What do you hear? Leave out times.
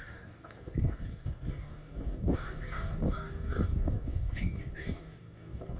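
Birds calling repeatedly in short caw-like calls, often two or three in quick succession, over a loud low rumble with thumps.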